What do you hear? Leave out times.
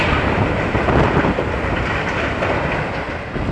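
A 19,000-tonne ship's steel hull ploughing up the beach under way as it is deliberately beached for scrapping, making a loud, continuous rumbling and grinding.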